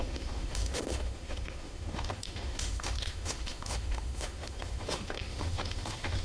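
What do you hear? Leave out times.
Close-miked chewing and biting of gobi paratha (cauliflower-stuffed flatbread).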